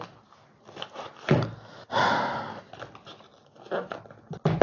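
Cardboard perfume box being handled and set on a wooden table: a few sharp knocks and cardboard scuffs, the loudest about one and a half seconds in and just before the end, with a heavy breath out about two seconds in.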